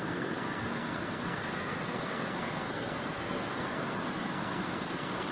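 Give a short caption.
Road traffic below: a steady wash of noise.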